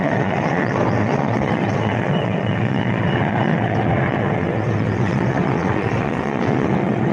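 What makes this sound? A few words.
helicopter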